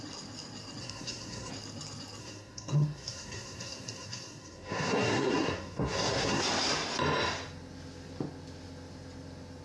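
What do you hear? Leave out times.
Kitchen prep sounds while a boxed chocolate cake batter is made: a string of sharp clinks and taps of a measuring cup, eggs and utensils against a glass mixing bowl.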